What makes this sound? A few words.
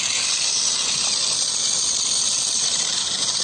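RC car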